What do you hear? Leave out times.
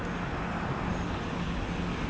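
Steady low rumble and hum of a vehicle engine running, with wind on the microphone. Faint chirps of small birds sound in the background.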